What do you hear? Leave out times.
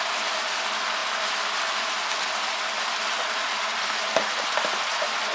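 Wild mustard greens frying in an electric hot pot, sizzling steadily, with a few light clicks.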